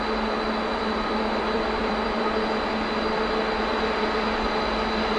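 Two-section 2TE116 diesel freight locomotive working hard as it climbs a grade with a loaded train, its engines giving a steady drone with a thin high whine above it, slowly growing louder as it approaches.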